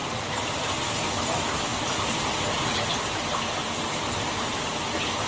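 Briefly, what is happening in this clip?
Steady heavy rain falling during a thunderstorm, a dense patter of drops.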